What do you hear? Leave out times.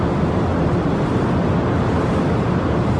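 Industrial mining-site ambience: heavy machinery running in a steady, unbroken wash of noise with a low hum underneath and no distinct impacts.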